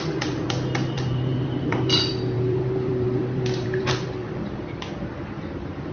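Metal spoon clinking against a small dish: a quick run of about five taps, then a few scattered clinks, over a steady low hum.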